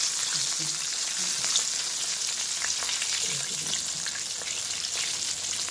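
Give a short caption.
Whole jack fish frying in a pan of hot oil, sizzling with a steady hiss full of fine crackles.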